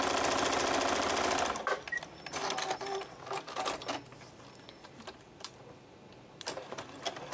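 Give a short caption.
Juki sewing machine stitching pinned cotton patches along a marked seam line, running at a steady speed.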